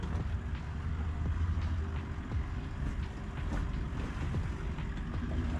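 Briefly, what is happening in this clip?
Toyota LandCruiser 70 Series four-wheel drive engine running at low revs, steady with small rises and falls as it crawls a wet, rocky off-road climb.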